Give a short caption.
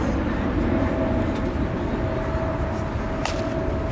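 A jet airplane flying low overhead.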